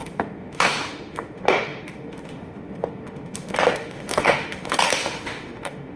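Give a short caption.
Plastic water bottle crackling and crinkling in the hands, about seven sharp cracks scattered through, while the collected swamp gas burns at its neck.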